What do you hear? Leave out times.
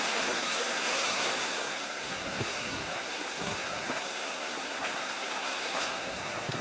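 Wind buffeting the microphone in uneven gusts over a steady wash of sea and surf.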